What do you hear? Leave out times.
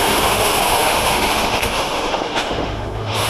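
Fat 26x4 tires of an e-bike rolling over dry fallen leaves on a trail, a continuous rustling crackle that rises and falls, over a steady low hum.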